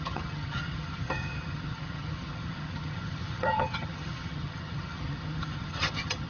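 Stainless steel camping pot lid clinking against the pot as it is handled and lifted off, with one loud ringing clink about three and a half seconds in. A quick run of clinks comes near the end as the lid is set down, over a steady low rumble.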